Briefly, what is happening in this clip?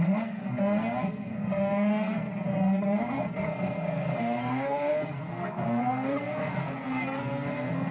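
Drag race car's engine running hard at the strip, its pitch rising again and again as it revs and accelerates away down the track.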